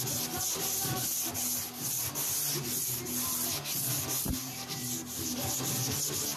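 Block-sanding a car fender's primer and guide coat by hand with 320-grit sandpaper: quick back-and-forth scratchy strokes in a steady rhythm. A single thump about four and a half seconds in.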